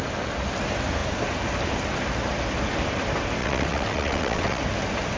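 Steady rumble and hiss of wind and rain on the microphone, with no distinct event standing out.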